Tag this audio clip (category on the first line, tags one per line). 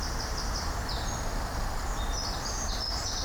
Soundscapes > Nature
nature
soundscape
natural-soundscape
phenological-recording
field-recording
alice-holt-forest
raspberry-pi
meadow